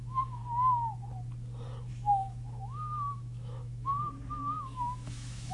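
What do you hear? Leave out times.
A person whistling a tune.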